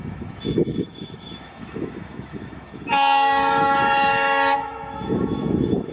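Approaching passenger train's locomotive horn sounding one loud, steady blast of about a second and a half, starting about three seconds in, over the rumble of the train running on the rails.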